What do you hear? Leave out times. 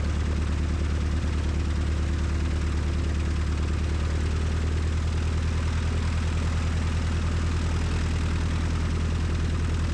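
Piper Arrow's piston engine and propeller running steadily at low idle on the ground, a loud, even low hum.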